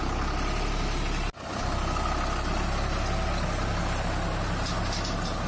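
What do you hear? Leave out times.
Deutz-Fahr 4050E tractor engine running steadily as it pulls and drives a round baler through straw.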